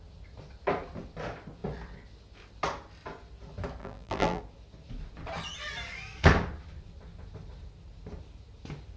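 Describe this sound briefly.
Household utensils being put away out of sight: a string of knocks and clatters with cupboard doors opening and shutting.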